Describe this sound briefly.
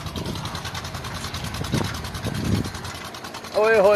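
An engine running steadily in the background with a fast, even beat.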